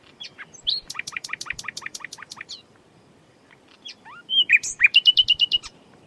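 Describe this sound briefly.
Nightingale singing.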